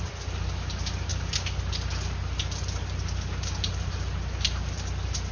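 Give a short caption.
Freezing rain pattering on ice-glazed pine and shrub foliage, with many scattered sharp ticks of single drops, over a steady low rumble.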